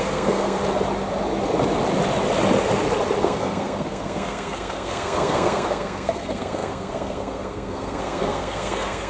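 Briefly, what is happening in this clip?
Steady low drone of ships' engines across the harbour, holding a constant pitch, under a wash of wind and water noise.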